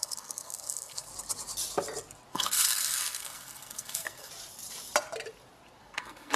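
Kitchen handling sounds: a short hiss of dry rice being poured, with several knocks and clinks of glass jars and utensils.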